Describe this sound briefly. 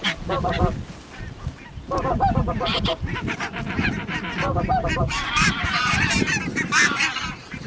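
A flock of barnacle geese calling overhead in a dense chorus of honks.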